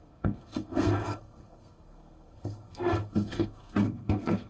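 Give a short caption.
Tape-and-plastic mould being broken and peeled off a cured epoxy-resin axe handle.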